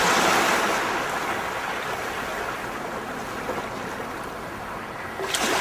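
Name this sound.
ocean waves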